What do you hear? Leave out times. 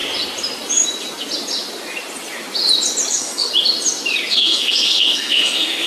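Songbirds singing.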